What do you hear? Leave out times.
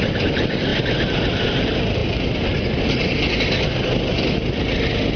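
Racing go-kart engine heard from onboard, running hard throughout. Its pitch rises and falls as the kart accelerates out of and slows into the corners.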